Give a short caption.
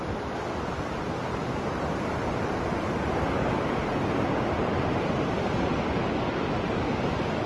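Ocean surf on a beach.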